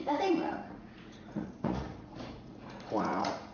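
Low, brief bits of talk, with a few sharp clicks or knocks about halfway through and again near the end.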